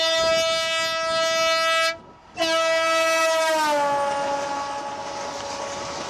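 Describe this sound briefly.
A WDG3A ALCO diesel locomotive sounds its air horn in several loud blasts.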